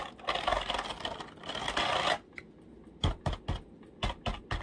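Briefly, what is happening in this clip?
Fast, continuous tapping and clicking on computer keyboard keys.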